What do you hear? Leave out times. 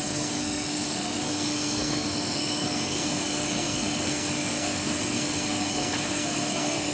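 CNC nesting router spindle running with a steady whine.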